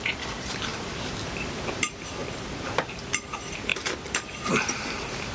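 Forks clinking and scraping against plates while two people eat pasta: a string of short, irregular clicks over a steady hiss.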